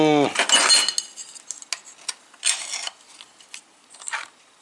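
A short, steady hummed "mmm" from a man, then scattered metallic clinks, taps and short clatters as an OS Max 21 model engine and its metal mount fittings are handled on a workbench.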